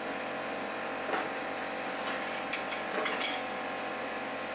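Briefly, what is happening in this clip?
A power tool runs the last mounting bolt out of a Ford 8N tractor's hydraulic pump, a steady whine that wavers slightly in pitch.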